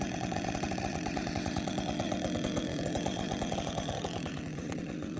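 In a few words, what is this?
chainsaw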